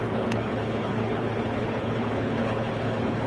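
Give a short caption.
CNC machine running steadily, a constant hum and hiss.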